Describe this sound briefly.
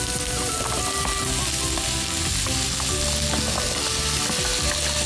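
Cubed squash frying in hot oil in a wok with sautéed onion, garlic, ginger and green chilies: a steady sizzle, with occasional sharp clicks as pieces drop in and are stirred.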